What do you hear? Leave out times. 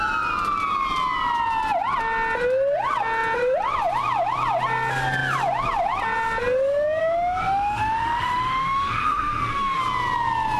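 Ambulance siren heard from inside the cab while driving on an emergency call, switching patterns.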